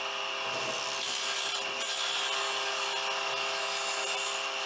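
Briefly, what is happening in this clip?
Wood lathe running while a negative-rake scraper cuts the outside of a spinning Itín wood bowl blank.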